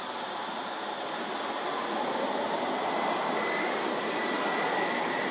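A steady rushing noise that swells toward the middle and eases slightly near the end, with a faint thin high tone in the second half.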